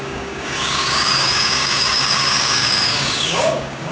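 Small electric slot-car motor run up to a steady high whine for about three seconds, then winding down in pitch as it is let off.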